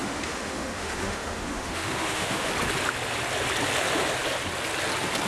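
Small sea waves washing against the rocks of a breakwater: a steady rushing wash that grows louder about two seconds in.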